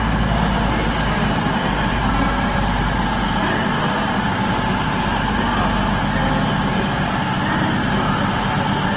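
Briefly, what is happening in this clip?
CrossCountry Class 220/221 Voyager diesel multiple unit standing with its underfloor diesel engines idling: a steady low drone with constant higher tones over it.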